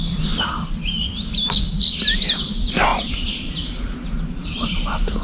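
Woodland songbirds singing: many overlapping high chirps and trills, with a downward-sliding whistle about two and a half seconds in. A single sharp click sounds about one and a half seconds in.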